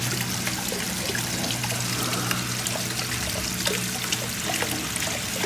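Water trickling and splashing steadily as it spills over the stepped ledges of a weeping-wall fountain (muro llorón), with a faint low hum underneath.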